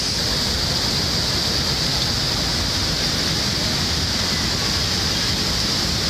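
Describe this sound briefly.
Niagara's Bridal Veil Falls close by.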